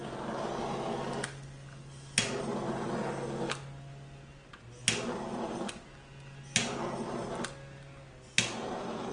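Handheld butane torch being passed over wet acrylic pour paint. It hisses steadily at first and shuts off about a second in. Then it is snapped alight four more times, each time hissing for about a second before it clicks off.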